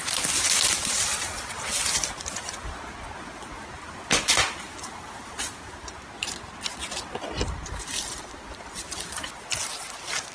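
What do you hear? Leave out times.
Rustling through forest undergrowth with several sharp snaps and cracks.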